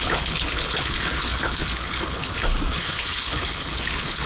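Fish cakes shallow-frying in hot butter and grapeseed oil in a skillet, a steady sizzle dotted with crackles. The sizzle grows louder for a moment about three seconds in.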